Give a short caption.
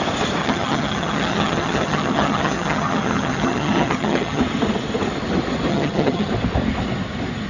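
Narrow-gauge steam locomotive passing close.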